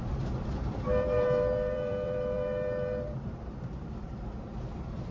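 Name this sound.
vehicle horn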